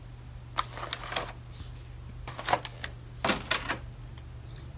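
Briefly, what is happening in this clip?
Small plastic clicks and rustles in three short clusters as a plastic action figure and its clear plastic packaging tray are handled, over a low steady hum.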